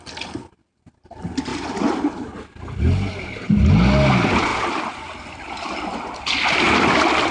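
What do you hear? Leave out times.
Suzuki Jimny engine revved in many short bursts, each rising and falling in pitch with brief pauses between, while its wheels churn and splash through creek water at a muddy bank.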